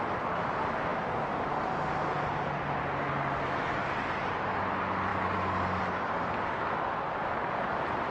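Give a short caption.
Road traffic: cars and SUVs driving past on a multi-lane boulevard, a steady rush of tyre and engine noise.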